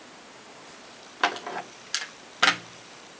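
Three short, sharp clicks or taps over quiet room tone, about a second and a half, two and a quarter and just under two and a half seconds in: a clear acrylic quilting ruler and a rotary cutter being handled and set down on fabric over a cutting mat.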